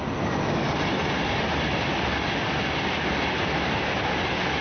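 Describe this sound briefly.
Rail noise of a train approaching and growing louder.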